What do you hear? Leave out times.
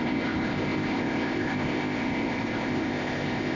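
Tour helicopter in flight, heard from inside the cabin: a loud, steady drone of engine and rotor with a constant high whine over it.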